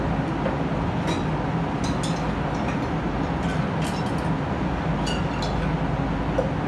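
Steady drone of a spray booth's ventilation fans, with a few short light clinks scattered through the middle.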